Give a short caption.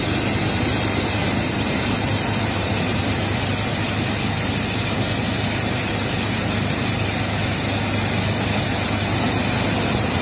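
Gas-fired drum roaster for sunflower seeds running: the burner flame hisses steadily inside the turning drum over a low, even motor hum.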